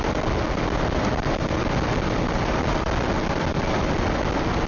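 Motorcycle riding fast on a highway: steady wind rush over the microphone with the engine's drone underneath.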